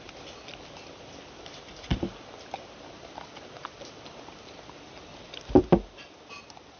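A dog licking and chewing the last food from a wooden bowl, with a patter of small tongue and teeth clicks. Two pairs of louder knocks come from the bowl being bumped, about two seconds in and again about five and a half seconds in.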